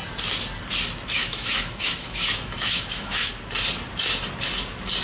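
A stainless steel mop handle being assembled by hand, giving a regular series of short rasping scrapes, about two a second.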